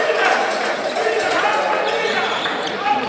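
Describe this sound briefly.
A handball bouncing on an indoor court floor during play, with players' and spectators' voices in a large echoing sports hall.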